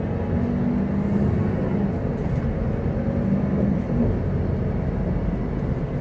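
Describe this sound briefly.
Heard from inside the cabin of a 2007 Solaris Urbino 12 III city bus, its DAF PR183 diesel engine and ZF 6HP-504 automatic gearbox run steadily under way.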